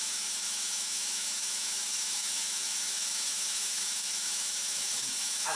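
Steady hiss of mushrooms sautéing in garlic-flavoured oil in a skillet.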